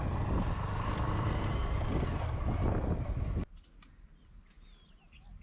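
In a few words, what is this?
motorcycle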